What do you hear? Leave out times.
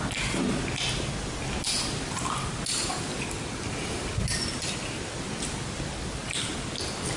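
Close-miked chewing and wet mouth sounds of eating a soft, syrupy dessert. Scattered sharp clicks and taps of a metal spoon on ceramic bowls run through it.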